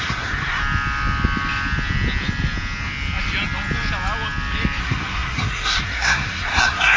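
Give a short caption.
Outdoor football-pitch ambience: wind rumbling on the microphone, with players' distant shouts and calls.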